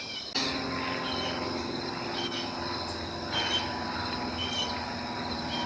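Steady high chirring of insects, joined about half a second in by a sudden, steady low mechanical hum, with a few short high chirps scattered over it.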